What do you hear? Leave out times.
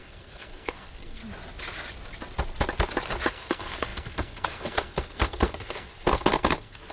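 Dry breadcrumbs crunching and rustling in many small crackles as hands press chicken wings into them on a metal tray.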